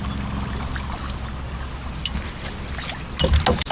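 Boat motor running with a low steady hum, with a few sharp knocks about three and a half seconds in.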